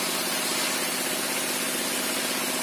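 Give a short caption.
Homemade table-mounted circular sawmill saw running steadily with a constant machine hum.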